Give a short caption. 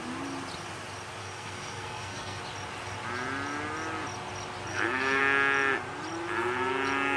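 Dairy cows mooing.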